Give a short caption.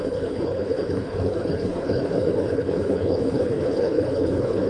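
Beechcraft King Air's twin PT6A turboprop engines and propellers running steadily, heard inside the cockpit while taxiing.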